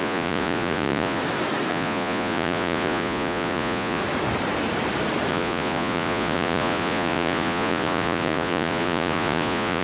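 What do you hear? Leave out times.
Whitewater of the Kootenai River's falls and rapids rushing.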